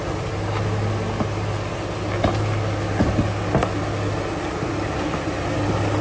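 Jeep Wrangler's engine running low and steady as it crawls over rock ledges, with a few short sharp knocks between about two and three and a half seconds in.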